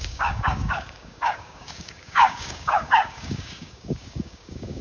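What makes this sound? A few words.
animal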